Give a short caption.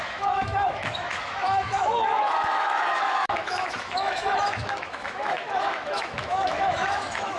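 Basketball being dribbled on a wooden gym floor during live play, with repeated bounces, amid the talking and shouting of players and onlookers.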